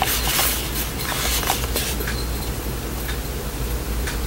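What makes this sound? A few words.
cardboard box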